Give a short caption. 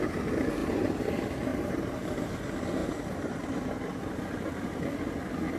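Heat-shrink tunnel packaging machine running, with a steady, even mechanical noise that holds level throughout.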